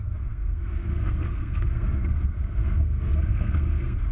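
Wind buffeting the camera microphone: a steady low rumble that rises and falls with the gusts, with a hiss of wind over it.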